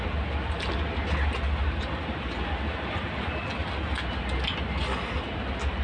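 Mouth sounds of someone eating fish and rice by hand, wet chewing and lip smacks, with two sharper smacks about four seconds in, over a steady background hiss and low hum.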